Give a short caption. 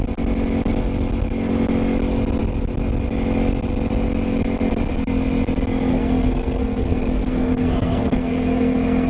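Can-Am Outlander ATV engine under way on a gravel road.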